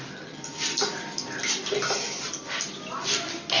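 Bathroom sink tap running, with water splashing irregularly as a doll's hair is rinsed under it.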